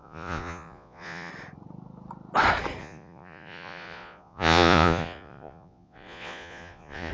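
A man breathing hard and fast close to the microphone, about one breath a second, with two louder exhalations around two and a half and four and a half seconds in. He is out of breath after the exertion of getting his stuck motorcycle free.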